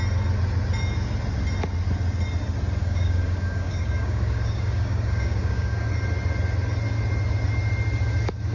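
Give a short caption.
Several CSX GE diesel-electric freight locomotives passing at close range, a loud steady engine rumble with rail and wheel noise.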